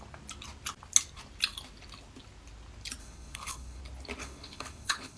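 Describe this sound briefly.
A person chewing mouthfuls of crisp, sweet red grapes in a thick, high-protein creamy dessert.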